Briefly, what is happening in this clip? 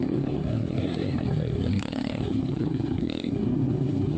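Onboard sound of a trail motorcycle's engine riding a rough dirt track, its pitch rising and falling with the throttle.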